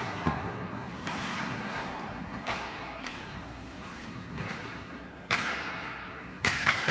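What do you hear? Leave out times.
Ice hockey pucks cracking off sticks, goalie pads and the boards as shots are taken on a goalie, over the scrape of skate blades on the ice. The knocks come irregularly.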